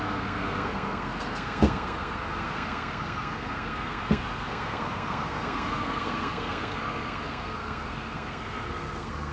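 Steady vehicle and traffic noise, with two short dull thumps about one and a half and four seconds in.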